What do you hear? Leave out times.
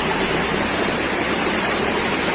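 Shallow rocky stream running over stones: a steady rush of water with no change in level.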